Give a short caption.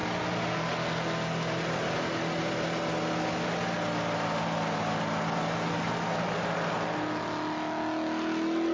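Land Rover Discovery's tuned, remapped Rover V8 running hard at high revs as it powers through deep mud ruts.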